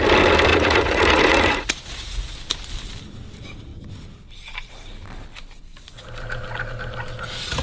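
Bamboo being worked in quick succession. First a loud rasping split as the cane is forced through a metal splitting ring, then soft knife scrapes and small clicks on the cane, then a small motor running steadily for about a second and a half near the end.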